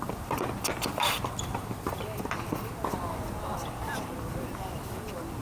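Tennis balls knocking in a quick cluster of five or so sharp hits about half a second in, then a low steady background.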